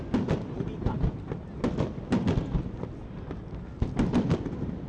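Aerial firework shells bursting, an irregular run of sharp bangs, several a second, in clusters.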